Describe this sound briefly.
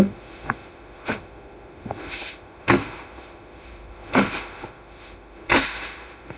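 Axe blows chopping into an oak log as a railroad tie is hewn by hand.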